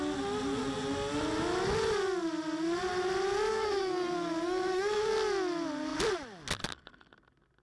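Blackout Mini H quadcopter's four T-motor 1806 2300kv brushless motors with 5x4 props whining, the pitch wavering up and down with throttle. About five and a half seconds in it touches down with a few knocks, and the motors spin down in a quick falling whine and stop.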